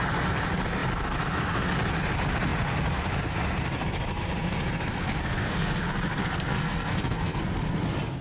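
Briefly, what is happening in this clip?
Road and wind noise inside a moving car's cabin.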